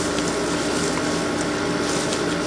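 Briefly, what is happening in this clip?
Steady background hum and hiss with a few faint soft ticks; no distinct event stands out.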